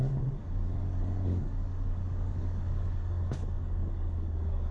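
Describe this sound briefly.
Alfa MiTo 1.4 T-Jet 120 CV turbo four-cylinder with a straight-through exhaust, heard from inside the cabin while driving. The engine note climbs in pitch and drops back again and again as the car accelerates, changes gear and lifts off.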